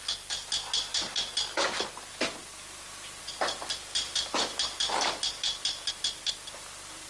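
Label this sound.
kitchen utensils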